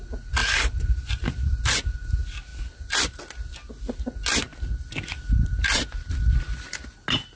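Short scraping strokes, one about every second and a quarter, with a faint steady high tone behind them.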